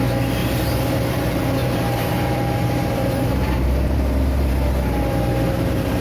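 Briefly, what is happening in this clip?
Amphibious Hitachi Zaxis 130 excavator working: the diesel engine runs steadily under load with a steady whine over a low rumble.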